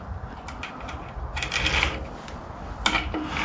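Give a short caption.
Small steel pieces of a power steering pulley installer tool clinking and clicking against each other in the hands as they are fitted onto the threaded stud, with a few short metallic rings.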